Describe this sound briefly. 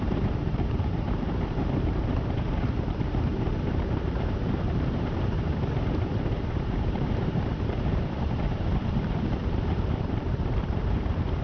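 Helicopter in flight: steady, loud rotor and engine noise with wind over the microphone.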